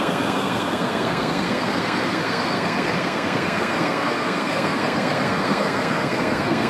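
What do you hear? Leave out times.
Steady, even roar of a blast furnace cast house during tapping, with hot metal running from the open taphole down toward the ladle.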